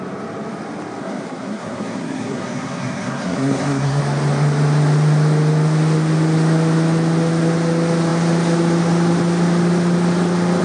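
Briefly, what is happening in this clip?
Tow boat's engine accelerating hard from low speed.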